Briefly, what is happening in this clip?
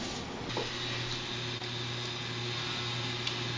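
Handheld electric mixer with a whisk head running steadily, whipping a thick garlic sauce in a large steel bowl.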